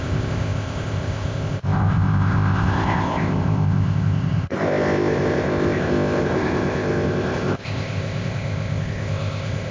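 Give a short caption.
Bugatti Veyron's quad-turbocharged W16 engine.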